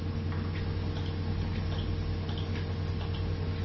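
A few faint, irregularly spaced computer mouse clicks over a steady low hum.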